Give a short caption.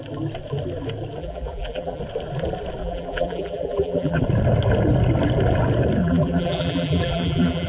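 Scuba regulator breathing heard underwater.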